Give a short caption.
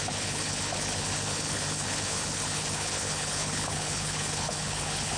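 Large engine-driven band sawmill running steadily while its blade cuts through a chestnut log.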